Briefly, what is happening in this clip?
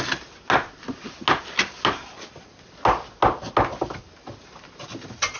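Stone mason's hammer striking schist stones as they are dressed for a wall.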